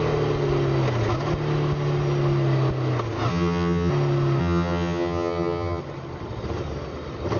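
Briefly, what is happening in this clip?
Bristol Venturi 500 motorcycle engine under way. It revs up through the gears, with the pitch dropping back at each upshift.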